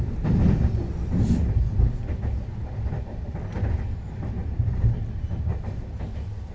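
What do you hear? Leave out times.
Passenger coach of the Sampoorna Kranti Express running on the track, heard from inside: a steady low rumble of wheels on rails.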